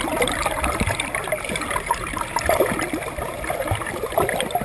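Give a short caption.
Pool water heard underwater.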